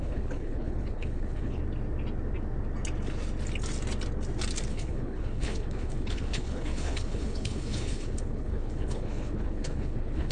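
Close-up chewing of a triple pretzel-bun burger, wet mouth sounds with scattered short clicks, over a steady low hum.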